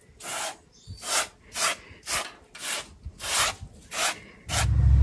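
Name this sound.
float on render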